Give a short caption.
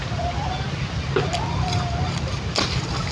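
A garden tool striking soil while a vegetable bed is dug: about six sharp, spread-out strikes.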